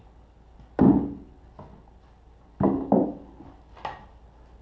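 Split birch firewood knocking wood on wood as pieces are stacked by hand onto a wooden pallet: separate clunks, the loudest about a second in, a quick pair near three seconds and another at four.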